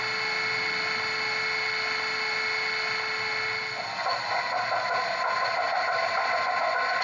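Sound decoder in an OO gauge model of a BR Class 25 diesel playing its Sulzer engine start-up through the model's small speaker. A steady whine runs for about four seconds, then the engine fires with uneven beats that grow louder and quicker toward the end.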